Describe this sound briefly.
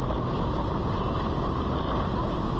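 Small speedboat running at speed, heard from a bow-mounted action camera.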